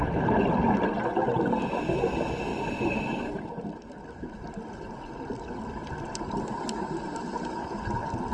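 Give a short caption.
Scuba regulator breathing heard underwater.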